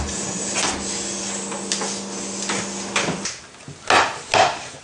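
Two sharp knocks about half a second apart near the end: a ceramic serving platter set down on a wooden dining table. Before that, faint light taps over a steady low hum that cuts off abruptly.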